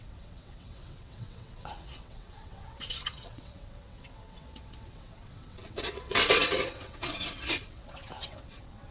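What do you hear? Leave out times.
Hands swishing chopped gandal (skunkvine) leaves in water in a stainless steel bowl: splashing and dripping with light clinks of the bowl, in scattered bursts.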